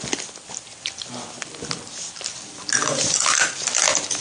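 Satin ribbon rustling and crinkling as it is folded and pressed by hand, faint at first, then a burst of crackly rustling in the last second and a half.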